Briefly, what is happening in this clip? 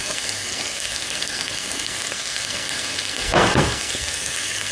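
Rice and vegetables sizzling faintly in a frying pan as they are stirred and tossed.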